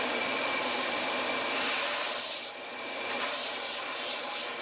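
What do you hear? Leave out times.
Electric belt sander with an 80-grit belt grinding a wooden rifle stock, a steady loud rasping over the motor's whine.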